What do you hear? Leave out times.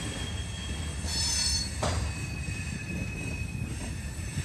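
Loaded covered hopper cars of a grain train rolling slowly past with a steady low rumble of wheels on rail.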